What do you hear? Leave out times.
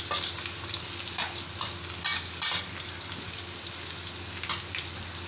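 Garlic and onion sizzling in hot oil in a stainless steel wok as they sauté toward golden brown, while a metal spatula stirs and scrapes the pan.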